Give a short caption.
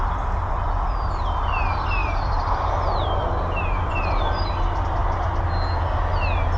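Small birds chirping and calling all around, in many short, high, downward-slurred notes, over a steady low hum and a soft hiss.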